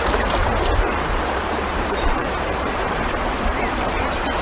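Shallow stream running over stones, a steady faint wash of water, with a soft knock about two seconds in.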